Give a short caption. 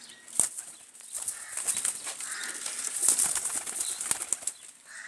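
Domestic pigeons flapping their wings, in repeated short, irregular bursts of wing noise.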